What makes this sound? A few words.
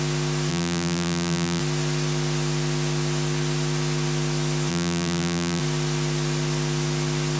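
electrical hum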